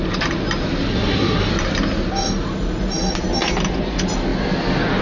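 Metal hand tools and small metal parts clinking and clicking as they are picked up and handled on a workbench: about eight sharp, irregular clinks over a steady low hum.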